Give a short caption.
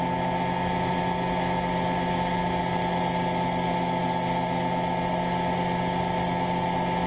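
Freshly overhauled Rotax 503 two-cylinder two-stroke engine of an ultralight, droning steadily at a constant pitch in cruising flight.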